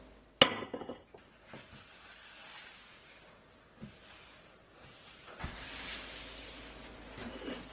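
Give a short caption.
Kitchen handling sounds.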